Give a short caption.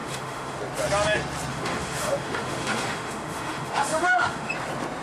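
Indistinct shouts and calls from a few people.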